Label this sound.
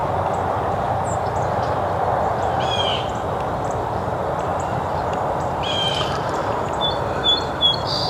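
bird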